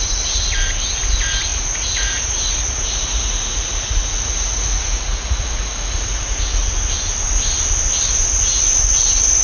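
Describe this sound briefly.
A chorus of cicadas droning without a break at a high pitch.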